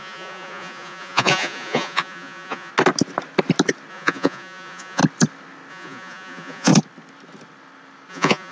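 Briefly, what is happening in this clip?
Computer keyboard being typed on: sharp key clicks in irregular clusters and single strokes, over a faint steady hum.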